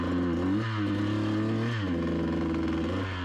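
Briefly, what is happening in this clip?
Dirt bike engine revving up and down again and again as the throttle is worked over rough ground.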